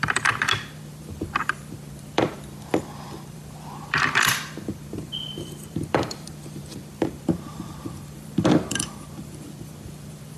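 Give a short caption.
Irregular plastic clicks and clacks of IQ Twist puzzle pieces being handled and fitted onto the pegged board.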